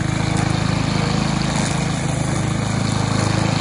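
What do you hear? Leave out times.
Cub Cadet WST 100 wheeled string trimmer's 140cc single-cylinder engine running at a steady speed.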